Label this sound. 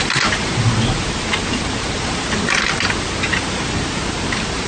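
air fryer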